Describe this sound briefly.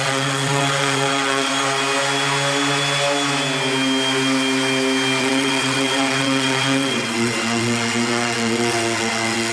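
A hook-and-loop sanding disc is pressed and patted onto a sander's pad, giving a few taps and rustles.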